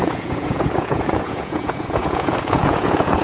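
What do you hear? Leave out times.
An engine runs steadily, with wind buffeting the microphone.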